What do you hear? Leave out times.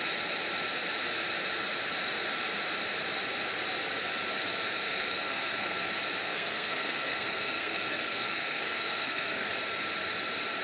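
Lockheed Martin F-35's Pratt & Whitney F135 jet engine running steadily while the aircraft stands parked: an even rushing hiss with a steady high-pitched whine on top.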